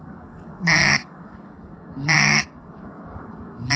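Duck quacks: three loud single quacks, evenly spaced about a second and a half apart.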